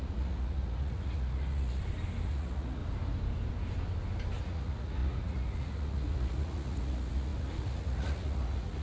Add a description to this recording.
In the square of the temple, Quiet little village, birds sound